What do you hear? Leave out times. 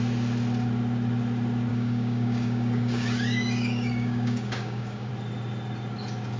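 Over-the-range microwave oven running with a steady low hum.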